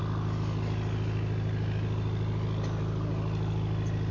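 Steady engine drone aboard a fishing boat: an even low hum that holds one pitch without revving.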